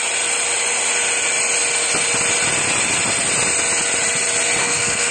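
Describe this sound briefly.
DeWalt handheld circular saw with an MDF blade running at full speed and cutting through an MDF sheet along a clamped aluminium guide, a steady high motor whine over the cutting noise.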